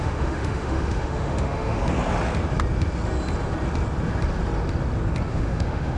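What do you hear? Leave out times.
Wind rushing over the rider's camera microphone with a small motorcycle engine running underneath while riding along a road, with road and traffic noise.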